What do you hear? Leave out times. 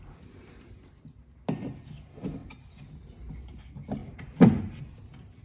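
Handling noises from the new polycarbonate cab door of a Kubota SVL skid steer.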